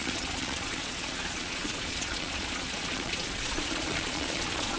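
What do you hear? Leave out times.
A water fountain splashing and trickling steadily.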